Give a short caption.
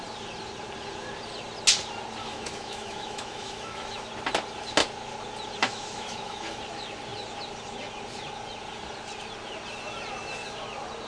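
Birds chirping throughout in many short high calls, over a steady hum. A few sharp knocks break in.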